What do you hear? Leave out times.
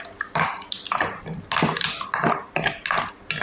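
Wooden spoon stirring ice cubes in a stainless steel mixing bowl.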